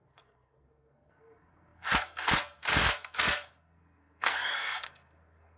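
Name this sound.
impact wrench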